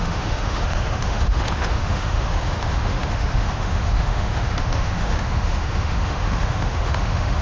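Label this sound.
rain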